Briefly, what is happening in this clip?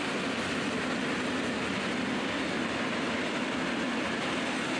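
Freight trains passing close by: the steady rumble and clatter of wagon wheels on the rails from a long train of covered hopper wagons.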